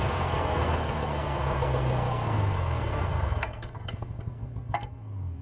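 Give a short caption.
Snowmobile engine running at speed with wind rush.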